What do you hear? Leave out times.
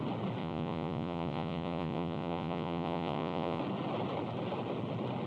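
Steam locomotive and its train running along the track, a steady noisy rolling sound, heard on an early-1930s film soundtrack.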